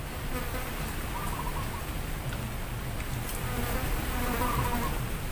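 A flying insect buzzing, coming and going, over a low steady outdoor background.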